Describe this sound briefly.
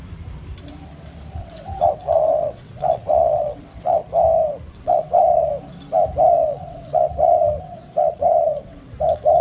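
Spotted dove cooing, its notes coming in close pairs.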